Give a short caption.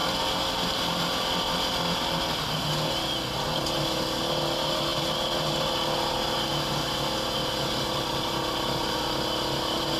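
Quad bike (ATV) engine running steadily as the quad rides along a gravel dirt track, with small shifts in engine speed.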